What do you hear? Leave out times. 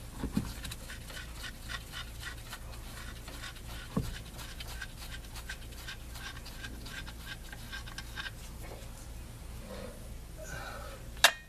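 Hand tools clicking and clinking on metal while a brake master cylinder is worked loose.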